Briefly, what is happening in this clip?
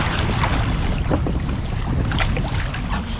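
Wind buffeting the microphone in a steady low rumble, with water splashing and sloshing around a sea kayak on the open sea.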